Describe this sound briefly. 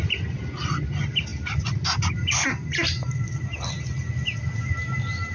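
Ducklings peeping in many short, quick calls as they are hand-fed, over a steady low rumble.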